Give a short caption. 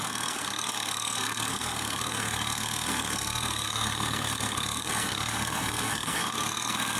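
Kubota M6040SU tractor's diesel engine running steadily under load while pulling a disc plough through the soil.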